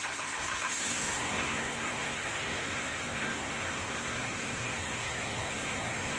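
Car engine being jump-started from a portable jump starter: the starter cranks rapidly, then the engine catches about one and a half seconds in and runs steadily at idle.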